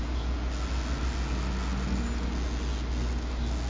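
Steady low electrical hum with constant hiss from an open microphone input, with no one speaking. A brief tick comes near the end.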